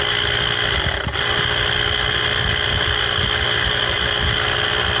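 A 12 V DC diaphragm sprayer pump with an RS775 motor, running steadily with a constant whine. It is wired straight to the battery to test whether the pump itself is to blame for the sprayer's weak spray. The sound dips briefly about a second in.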